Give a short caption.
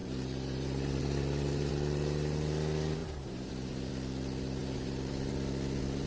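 Car engine accelerating.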